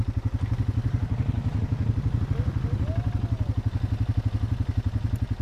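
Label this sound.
ATV engine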